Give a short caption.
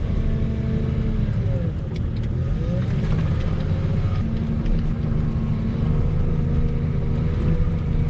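Wheel loader's diesel engine running steadily under load while plowing snow.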